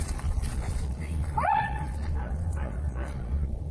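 A dog gives a single short, high bark about one and a half seconds in, followed by a few faint whines.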